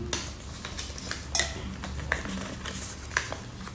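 Small folded paper lottery slips being unfolded by hand: scattered soft crinkles and light ticks of paper, over a faint low room hum.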